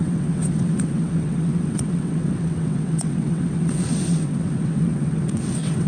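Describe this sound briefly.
A steady low hum.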